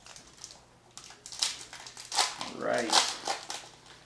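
Foil wrapper of a Bowman baseball card pack being torn open and crinkled by hand, in a run of sharp crackles starting about a second in. A brief voice-like sound comes in near three seconds.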